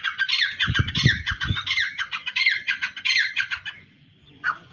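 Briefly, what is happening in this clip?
Gray francolin calling.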